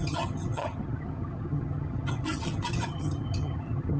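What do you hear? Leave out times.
Hand-held hacksaw blade sawing back and forth across an armoured cable, through the outer PVC sheath and part-way into the wire armour beneath.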